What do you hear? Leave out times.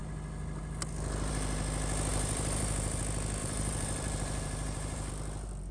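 Yanmar diesel engine of a Himoinsa HYW-20 kVA generator running steadily.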